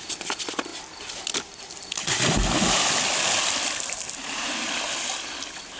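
A person plunging into an outdoor swimming pool: a heavy splash with a deep thump about two and a half seconds in, then a few seconds of churning, sloshing water that slowly dies down. Scattered light clicks come before the splash.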